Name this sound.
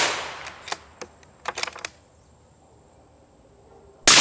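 suppressed rifle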